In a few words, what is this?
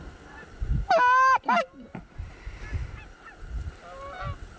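goose call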